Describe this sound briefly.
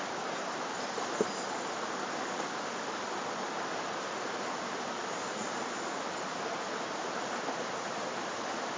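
Steady, even rushing noise of outdoor ambience.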